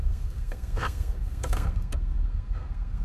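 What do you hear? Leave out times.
Dry grass and weed stems rustling and crackling in short irregular bursts as a white Swiss shepherd dog moves and sniffs through tall grass, over a low wind rumble on the microphone.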